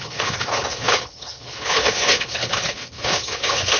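Rummaging through a pile of stored junk: irregular rustling with small objects clinking and clattering.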